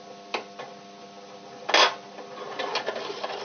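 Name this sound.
model train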